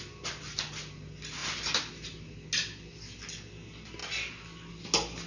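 Cake server and knife scraping and clicking against a plastic cake stand and plate as a slice of glazed cake is lifted out and set down. It is a string of short, light scrapes, with one sharp click near the end the loudest.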